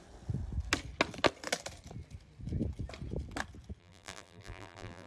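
Skateboard on concrete during a halfcab heelflip attempt: a short rolling rumble, then a quick run of sharp wooden knocks as the deck pops, lands and clatters on the ground. More scattered knocks of the board follow about three seconds in.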